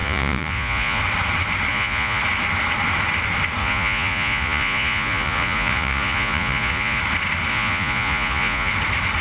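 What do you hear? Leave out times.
Freefall wind rushing over a camera microphone, a loud steady rush with a constant hiss and low buffeting.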